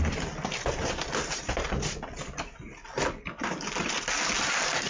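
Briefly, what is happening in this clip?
Cardboard box flaps and foil trading-card pack wrappers being handled: scattered clicks and rustles.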